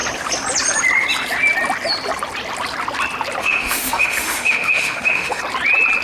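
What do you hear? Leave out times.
A shallow stream running over rocks, a steady trickling rush, with birds singing repeated short chirping phrases over it.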